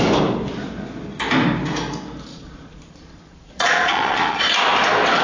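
Metal fuel cell being test-fitted into a welded steel cage in a car's trunk floor: a metal clunk at the start, another just under one and a half seconds in, then a longer scraping clatter of metal on metal about three and a half seconds in as it is worked into place.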